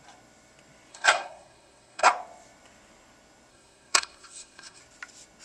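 Clicks and knocks from handling a smoke detector and its 9-volt battery while the battery is being swapped: two knocks with a short ringing tail about a second apart, a sharp click a little past the middle, then light fiddling clicks near the end.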